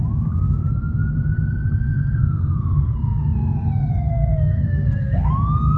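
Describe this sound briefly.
Police siren wailing in slow sweeps.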